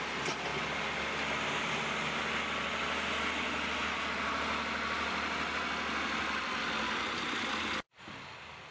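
Farm tractor's diesel engine running steadily close by as its rear blade pushes soil. It cuts off suddenly about eight seconds in, leaving a fainter engine sound further off.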